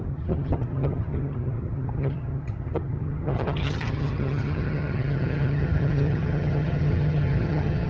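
Steady low rumble of passing road traffic. In the first half there are a few light knocks from the phone being handled against the window glass, and a steadier engine hum near the end.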